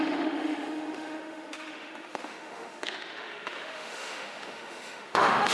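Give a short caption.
Ice hockey goalie's skate blades scraping and carving the ice, and his pads dropping and sliding on it, during crease movement drills.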